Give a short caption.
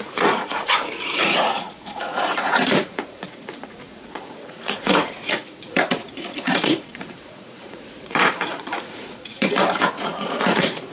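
Tech Deck fingerboard clacking on a wooden tabletop during tricks: irregular sharp clacks and taps of the board landing and popping.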